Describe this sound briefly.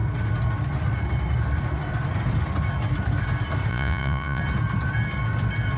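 A kiddie train ride running along, with a steady low rumble throughout.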